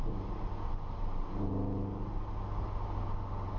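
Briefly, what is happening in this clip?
Subaru BRZ's 2.0-litre flat-four engine heard from inside the cabin under hard track driving, revving up in repeated rising runs that break off and restart lower as the driver shifts and lifts for corners. A steady low road and tyre rumble sits underneath.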